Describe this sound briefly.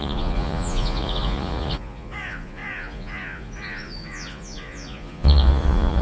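Greenfinches singing: repeated bright twittering trills and chirps, in several short passages that change abruptly. A low rumble lies under some passages.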